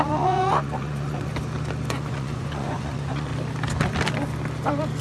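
Buff Orpington chickens feeding around a bucket feeder: a short wavering call just after the start, a brief call near the end, and faint scattered pecking clicks, over a steady low hum.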